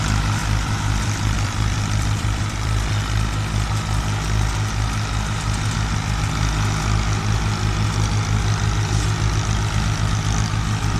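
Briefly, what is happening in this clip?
Farm tractor diesel engines chugging steadily as one tractor tows another, with a loaded trailer, through a muddy riverbed.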